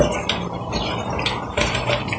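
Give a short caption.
Scattered light clicks and knocks of kitchen utensils and dishes being handled on a counter.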